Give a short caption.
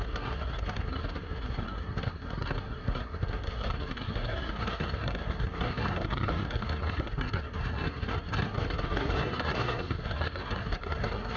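Suzuki V-Strom 650 motorcycle cruising at steady highway speed: heavy wind rush over the microphone with the engine's running drone underneath, even throughout.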